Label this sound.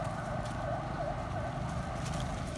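cicada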